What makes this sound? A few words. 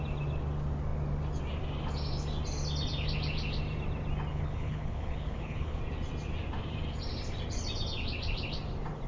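bird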